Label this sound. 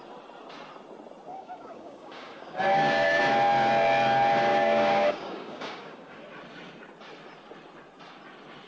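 train whistle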